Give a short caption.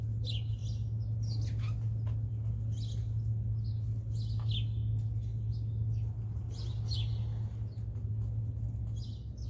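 Small birds chirping in short, scattered high calls, some in quick runs, over a steady low hum.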